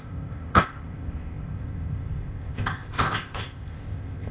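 Metal hand tools clinking as a 10 mm socket is picked out: a single sharp click about a second in, then a short clatter of several knocks about three seconds in.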